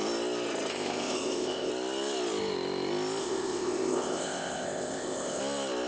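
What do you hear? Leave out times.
Two-stroke dirt bike engine being ridden, its note rising and falling again and again as the throttle is opened and closed.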